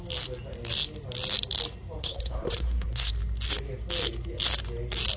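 Shimano Ultegra C3000XG spinning reel's front drag clicking in about a dozen short ratcheting bursts as the drag knob is twisted by hand to free the spool.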